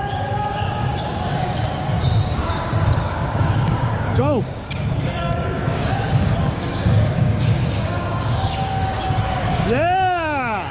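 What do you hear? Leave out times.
Basketball bouncing on a hardwood gym floor during play, under a steady din of indistinct voices from players and spectators in a large echoing hall.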